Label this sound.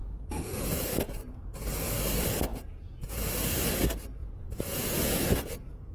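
sand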